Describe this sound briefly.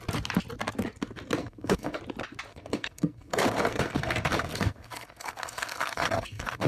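Cardboard packaging and its clear plastic window being handled, cut free and pulled apart by hand: a busy run of rustles, crinkles and clicks.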